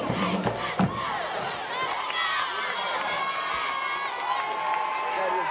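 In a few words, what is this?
crowd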